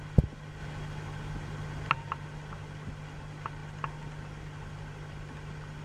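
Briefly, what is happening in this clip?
Steady low mechanical hum.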